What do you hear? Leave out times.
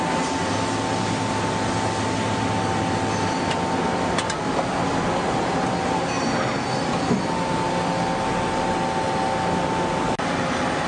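Mazak 18MS Mark II CNC turning and milling center running a machining cycle: a steady mechanical hiss with a whine of a few held tones.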